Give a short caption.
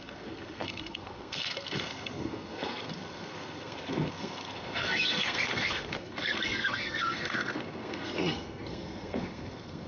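Water lapping and slapping against the hull of a small fishing boat, with wind on the microphone and scattered knocks and clicks from the fishing rod and line being handled.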